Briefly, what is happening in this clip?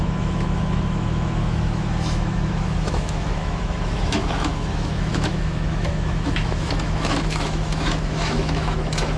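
Steady low drone of a running engine-driven machine, with frequent light clicks and knocks scattered over it.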